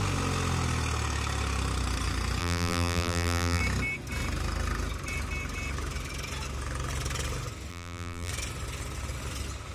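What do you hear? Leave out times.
Sonalika DI 47 RX tractor's diesel engine working hard, its pitch rising and falling, as it pulls a trolley loaded with mud.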